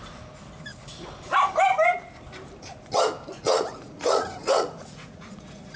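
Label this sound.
dog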